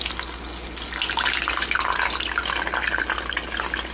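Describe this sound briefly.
Water poured in a steady stream into a blender pitcher packed with cut fruit, kale and frozen mango, splashing and trickling down through the pieces.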